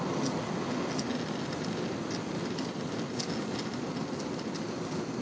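Jet airliner cabin noise in cruise: a steady, low rushing sound of engines and airflow heard through the cabin, with a few faint clicks.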